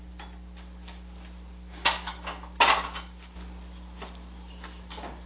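Metal clicks and knocks of a lathe chuck being loosened with its chuck key and the turned wooden piece being lifted out of the jaws, with two sharper knocks about two and three seconds in.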